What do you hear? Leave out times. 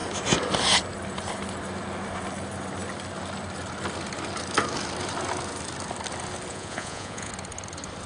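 Bicycle being ridden: a steady rolling noise from the tyres, with occasional sharp clicks and rattles from the bike.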